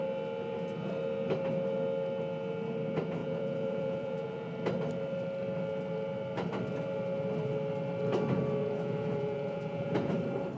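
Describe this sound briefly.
Interior running sound of a Kintetsu 22600 series train with Mitsubishi IGBT-VVVF traction.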